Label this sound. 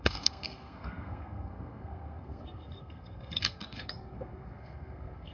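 air rifle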